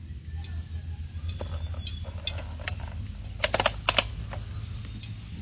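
Wood fire crackling under a wok: scattered small snaps over a low steady rumble, with a quick run of louder sharp clicks about three and a half seconds in.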